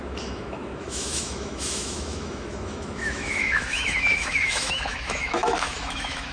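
Small birds chirping for a couple of seconds over the faint trickle of a small garden fountain. About five and a half seconds in, a sharp knock as a plate with a cabbage is set down on the fountain's stone rim.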